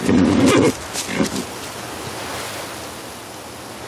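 A horse snorting: one loud snort of about half a second right at the start, then a shorter, softer one about a second in.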